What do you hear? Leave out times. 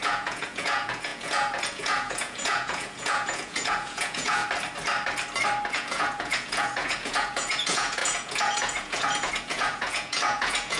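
Rapid, irregular metallic clinking and clanking from a hydraulic engine crane and its steel lifting chains as an engine is hoisted.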